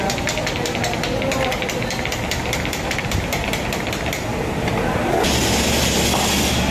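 Workshop noise: a fast, even ticking, about six ticks a second, stops about four seconds in; about a second later a steady loud hiss of air with a low hum underneath starts.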